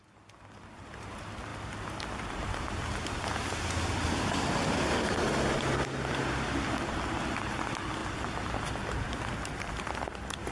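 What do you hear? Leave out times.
Rain pattering steadily, with scattered sharp ticks of drops.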